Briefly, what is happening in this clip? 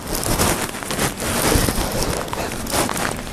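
Irregular rustling and light clicking handling noises.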